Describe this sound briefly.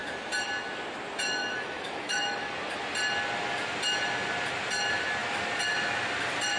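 Amtrak Acela Express trainset pulling slowly into a station.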